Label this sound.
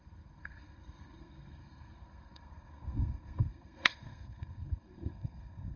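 golf putt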